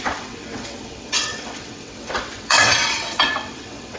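Metal cookware clinking: a utensil knocking against a stainless-steel pan, three clinks with a short ringing tone, the loudest a little past halfway.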